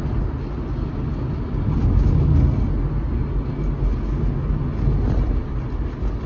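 Steady low road and engine rumble inside a moving car's cabin, a little louder from about one and a half seconds in.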